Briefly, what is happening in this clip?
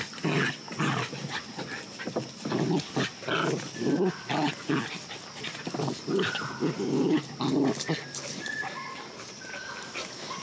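Puppies play-fighting, with short, irregular bursts of growling and yapping throughout.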